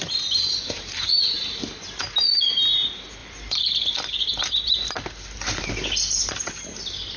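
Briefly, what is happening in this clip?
Small birds chirping and whistling repeatedly over the crackle and snap of dry brush and twigs. Irregular sharp knocks and snaps come as a branch is trimmed with a hatchet.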